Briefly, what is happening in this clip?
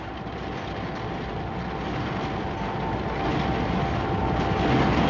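A rhythmic industrial soundtrack.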